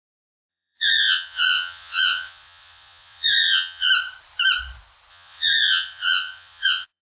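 Toucan calling: about ten short, squeaky, downward-slurring notes in three bursts of three or four.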